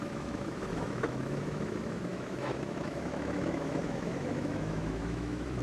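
A motor vehicle's engine running steadily, its low hum growing stronger about three and a half seconds in, with a few faint clicks.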